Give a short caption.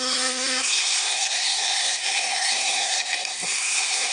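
Handheld rotary tool running at high speed with a steady high whine as its small bit works the aluminium gear housing.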